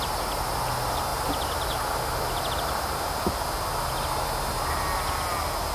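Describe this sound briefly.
Outdoor field ambience: a steady low hum and hiss.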